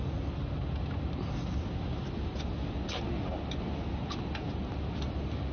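Steady low background rumble, with a few light clicks and taps from hands working on the air-conditioner unit's fittings. The clearest click comes about three seconds in, and a brief faint hiss comes a little before two seconds in.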